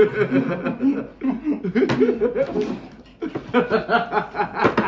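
Several men laughing and chuckling, with a sharp knock about two seconds in and another near the end as a small plastic water bottle hits the table.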